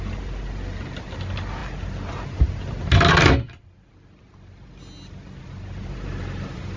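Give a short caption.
Handheld camera handling noise over a low steady hum: faint clicks and knocks.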